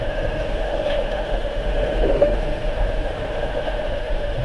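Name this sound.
water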